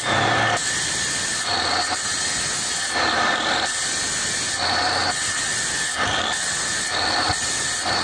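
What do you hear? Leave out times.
Handheld electric marble cutter wet-cutting along the edge of a marble slab, water poured onto its blade.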